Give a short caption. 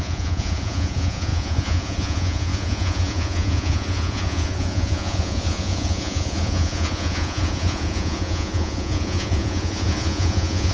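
A Chakradhar threshing machine, driven by a Force Orchard tractor, running steadily while threshing dry bean plants: the tractor engine's low, even hum under the noise of the thresher.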